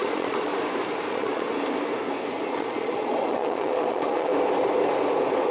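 'Tin Hare' rail motor running along the track, a steady rumble of wheels on rail. About three and a half seconds in it grows louder and deeper as the rail motor rolls onto the bridge.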